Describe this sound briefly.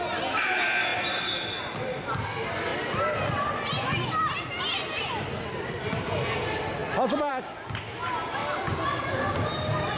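Basketball bouncing on a gym's hardwood floor during play, under steady talk and calls from spectators and players, echoing in a large hall.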